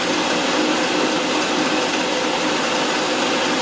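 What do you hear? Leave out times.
Metal lathe running while a sharp-pointed carbide tool bit takes a light cut of a few thousandths off a round bar as the carriage feeds along: a steady machine whir with the hiss of cutting.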